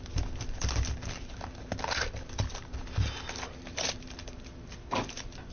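Clear plastic shrink wrap crinkling and tearing as it is pulled off a trading-card hobby box, in irregular crackles with the loudest a little over one and a half seconds in.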